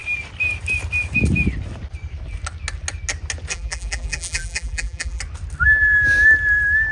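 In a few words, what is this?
whistling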